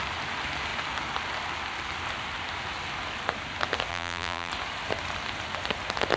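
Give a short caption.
Heavy rain falling: a steady hiss dotted with sharp, close drop impacts.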